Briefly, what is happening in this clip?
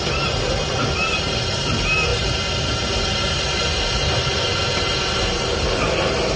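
Gas torch burning with a steady hiss as its flame is held into a two-stroke motorized bike's expansion-chamber exhaust to burn off carbon buildup.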